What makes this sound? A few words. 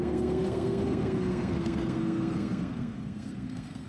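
garbage truck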